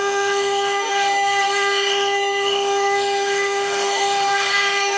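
Electric spindles of a four-head CNC wood router running at speed while carving wood, giving a steady high-pitched whine with a row of overtones and a light hiss of cutting.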